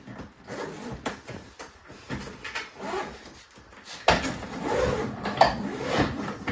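Handling noises of a hard-shell suitcase: knocks, scrapes and clatter as it is set down on a wooden floor and opened, busiest from about four and a half seconds in.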